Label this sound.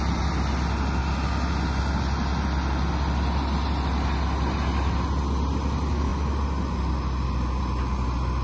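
bulldozer engine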